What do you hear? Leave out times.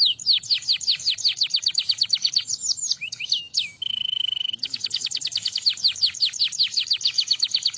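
Canary singing in long, fast rolling trills of rapidly repeated high notes, one phrase after another.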